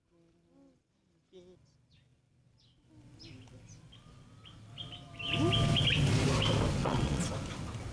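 Birds chirping with many short, high calls over outdoor background noise. The background swells sharply about five seconds in.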